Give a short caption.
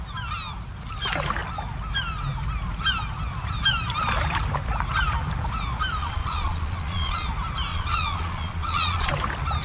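A flock of birds calling: many short, honking calls overlapping continuously, over a steady low rumble.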